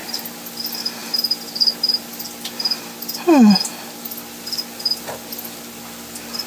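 Feeder crickets chirping in short, irregular chirps, over a low steady hum. About three and a half seconds in there is one brief vocal sound falling in pitch, the loudest thing heard.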